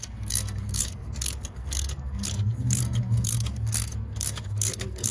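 Hand ratchet wrench with an E12 external Torx socket worked back and forth to loosen an alternator mounting bolt: quick runs of pawl clicks about three times a second, over a steady low hum.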